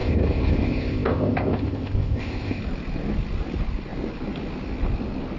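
Mountain bike riding a dirt trail, with wind rushing over the camera microphone and the tyres and frame rattling. There are two sharp clicks about a second in, and the rush eases off as the ride goes on.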